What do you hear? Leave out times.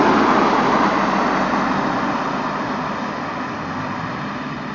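A vehicle passing by.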